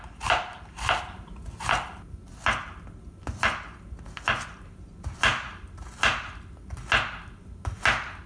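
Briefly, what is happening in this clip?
Chef's knife slicing kabana sausage on a wooden cutting board.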